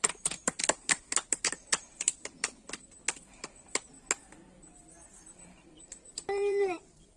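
Chick pecking at rice grains on concrete: a quick run of sharp taps that thins out after about four seconds. A brief voiced sound follows near the end.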